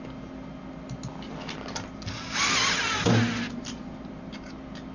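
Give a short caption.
Bosch cordless drill/driver running in several short bursts.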